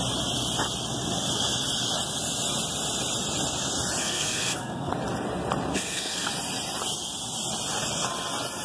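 Hose-fed foam sprayer spraying coil-cleaner foam onto a squirrel-cage blower wheel: a steady hiss of spray with foam and water splashing off the wheel.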